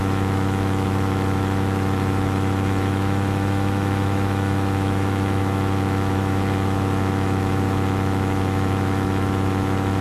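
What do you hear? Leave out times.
Paramotor engine and propeller running at a steady throttle in flight, heard close up from the motor frame, holding one even pitch.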